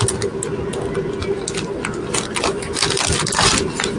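Foil trading-card booster pack crinkling and tearing as it is ripped open and the cards are pulled out. The crackles come in two bursts, one at the start and a denser one about two and a half seconds in.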